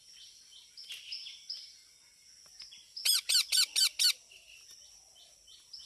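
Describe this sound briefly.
Young Indian ringneck parakeets calling.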